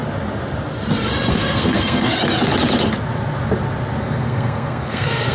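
Cordless driver running screws into the joints of a pine furring-strip frame, in two bursts: one about a second in lasting about two seconds, and another starting near the end.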